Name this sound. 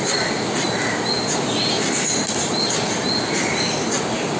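pen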